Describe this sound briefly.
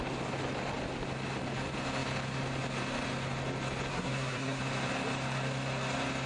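A steady, low machine hum with wind buffeting the microphone.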